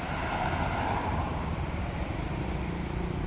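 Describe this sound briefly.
City street traffic: cars and buses running past in a steady noise.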